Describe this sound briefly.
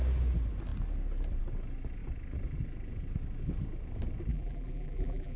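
Vehicle driving through sand on all-terrain tires.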